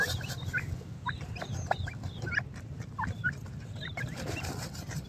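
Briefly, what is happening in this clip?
Grey francolins dust-bathing in loose dry soil: short scattered calls over scratching and fluttering in the dirt.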